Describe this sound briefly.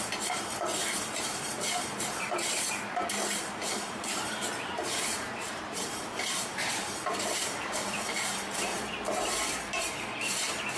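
A wooden spatula stirs and scrapes whole mustard seeds, cumin, fenugreek and black peppercorns roasting in a nonstick pan.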